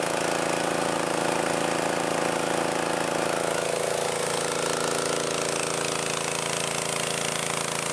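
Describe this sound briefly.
H5.5AK150 high-pressure breathing-air compressor, driven by a small four-stroke petrol engine, running steadily while it pumps air into a scuba cylinder.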